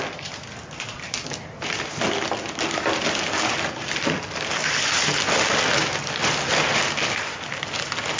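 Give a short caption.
Scissors snipping through clear plastic shrink wrap, the plastic crinkling and crackling as it is cut and pulled, with taps and knocks as the wrapped backboard is handled.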